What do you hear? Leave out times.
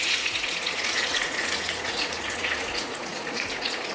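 Pomfret shallow-frying in hot refined oil in a pan, a steady sizzling hiss.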